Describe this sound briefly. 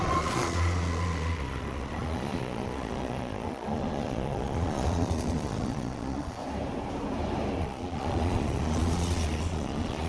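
Class 66 diesel locomotive 66108 passing at speed with a long intermodal container train.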